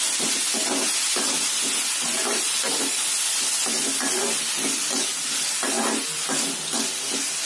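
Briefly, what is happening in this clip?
Vegetables and mushrooms sizzling in a hot metal wok while a spatula stirs and scrapes them against the pan.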